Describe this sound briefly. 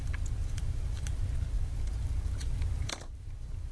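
Light plastic clicks and small taps as a small screwdriver works the plastic case of a personal emergency pendant button, heard over a steady low rumble.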